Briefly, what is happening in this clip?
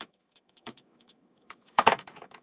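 Plastic wrapping and tape being pulled off small hard plastic coffee-maker parts during unpacking.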